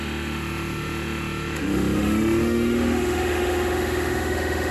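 Sportsman 1000-watt inverter generator's small engine running steadily with economy mode off. About two seconds in, it speeds up, its pitch rising and settling higher and louder, as it takes on the load of an oil-filled radiator heater being switched on at low.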